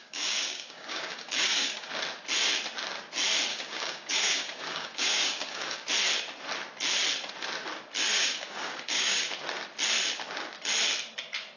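Pull-cord manual food chopper being pulled again and again, about one pull a second: each pull gives a short whirring rattle as the ratchet spins the blades through the chopped vegetables. The pulls stop shortly before the end.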